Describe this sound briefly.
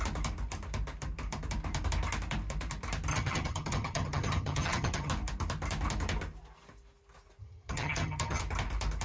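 Speed bag being punched in a fast, continuous drumming rattle against a wooden rebound platform.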